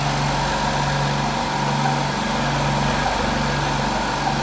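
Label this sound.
cigarette rolling machine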